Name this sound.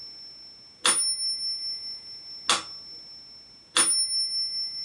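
metronome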